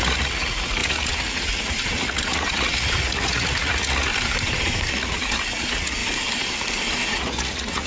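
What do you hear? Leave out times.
Mountain bike riding down a rough dirt trail: steady wind rumble on the action camera's microphone, with tyre noise and a constant rattle and clicking from the bike.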